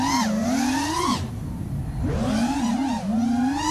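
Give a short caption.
6S FPV freestyle quadcopter's brushless motors and propellers whining, the pitch rising and falling constantly with the throttle.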